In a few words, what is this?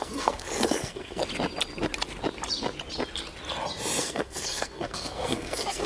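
rooster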